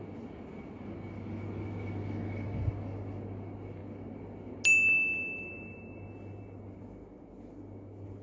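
A single bright ding about five seconds in, ringing out for about two seconds, over a steady low hum and a faint steady high whine.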